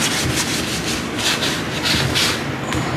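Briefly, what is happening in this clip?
A cleaning wipe scrubbing the body of a Milwaukee 3/8-inch stubby impact wrench.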